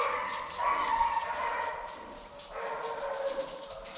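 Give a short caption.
A pack of hunting hounds baying on a deer's trail, several long drawn-out voices overlapping and going on without a break.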